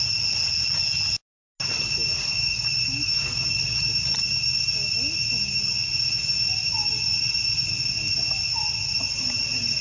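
Steady, high-pitched insect drone holding one constant tone, with faint short chirps scattered through it. The sound cuts out completely for a moment about one and a half seconds in.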